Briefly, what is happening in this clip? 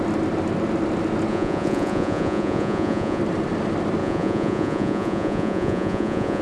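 A car driving at speed, heard from inside the cabin: a steady engine hum over road and tyre noise.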